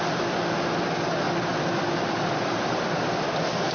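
Steady hum of a stationary Puyuma (TEMU2000) electric train's onboard equipment running, a low even drone under a wash of station noise.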